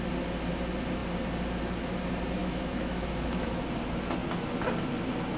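52-inch Home Decorators Collection Windward ceiling fan running, a steady whooshing hum of its motor and five blades moving air, with a few faint ticks about three and a half to four and a half seconds in.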